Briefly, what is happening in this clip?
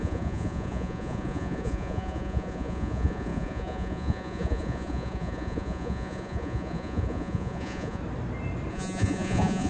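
Osaka Metro Midosuji Line subway train pulling out of a station: a steady rumble of wheels on rail.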